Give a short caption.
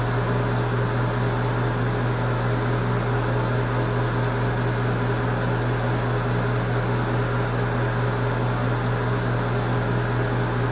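Steady mechanical hum with an even hiss, like a running fan or ventilation unit.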